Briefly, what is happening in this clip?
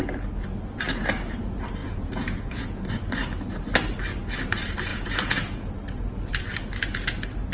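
Lens barrel being twisted back onto an LED gobo projector by hand: a run of small clicks and scraping from the threads and the hands gripping the housing.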